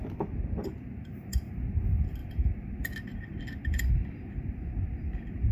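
Wrenches clicking and clinking against stainless steel quick-connect and nozzle fittings as they are tightened, over low handling thumps. The sharpest clicks come in a cluster around two and a half to three and a half seconds in and once more near the end.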